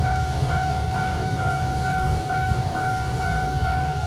Ln., Xinzhong N. Rd., Zhongli Dist. - Railroad Crossing
Narrow alley, Cicada cry, Traffic sound, The train runs through, Railroad Crossing
Zoom H2n MS+XY
28 July 2017, 06:28